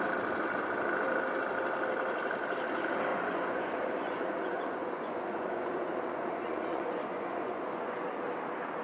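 Mitsubishi CRJ-100ER jet's two rear-mounted CF34 turbofans on approach with gear down: a steady jet rumble with a whine, easing slightly toward the end.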